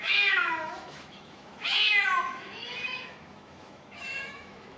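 Domestic cat meowing four times, the first two calls loudest and the last two fainter and shorter, each call bending down in pitch at its end.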